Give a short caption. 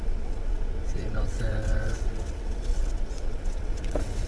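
Low steady rumble of a vehicle driving slowly over grass, picked up by a camera on its bonnet.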